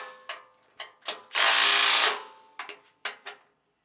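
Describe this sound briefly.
Cordless impact wrench with a 16 mm socket hammering bolts tight on a steel underbody bash plate.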